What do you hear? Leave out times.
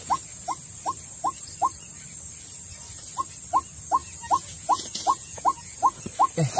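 White-breasted waterhen call.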